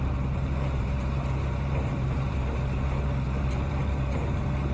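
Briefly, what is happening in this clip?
Oliver 1655 tractor's six-cylinder engine running steadily while driving, loud and close.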